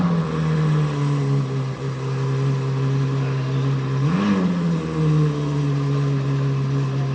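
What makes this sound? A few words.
car engine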